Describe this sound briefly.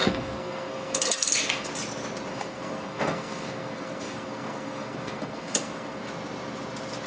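Scattered clinks and knocks of a plate, a fork and a glass jar being handled on a kitchen counter, over a steady hum.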